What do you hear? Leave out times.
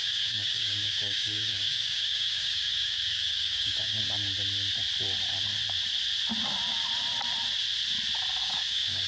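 Insect chorus drones steadily in a high, even hum.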